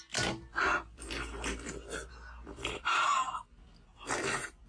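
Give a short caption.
Frozen cola slush being bitten and chewed straight from a cut-open plastic Pepsi bottle: a short vocal sound.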